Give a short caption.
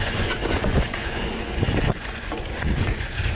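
Wind buffeting the microphone and the rumble of mountain bike tyres ridden fast on a forest trail, with frequent knocks and rattles over bumps.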